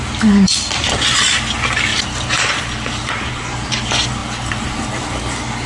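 Knife and fork cutting a grilled beef steak on a plate: short scrapes and sharp clinks of metal cutlery against the plate, loudest about a second in, then a few single clinks.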